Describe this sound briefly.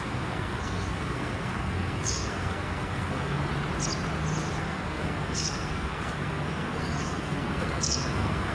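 Outdoor ambience: a steady low hum of distant traffic.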